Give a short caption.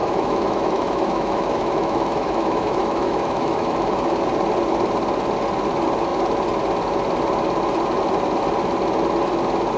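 16mm film projector running steadily: an even, unbroken mechanical noise from its motor and film mechanism, with a steady tone in it.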